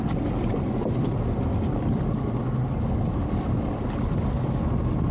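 Steady wind rumbling on the microphone over open water.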